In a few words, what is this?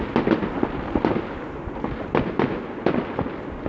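fireworks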